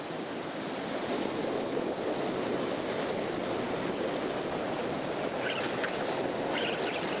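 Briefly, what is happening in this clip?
Ocean surf breaking and washing over a rocky shore, a steady roar of surf.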